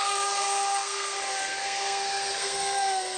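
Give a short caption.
Router running on a router sled, surfacing (flattening) an Osage orange slab: a steady high motor whine that sags in pitch several times as the bit takes load in the wood.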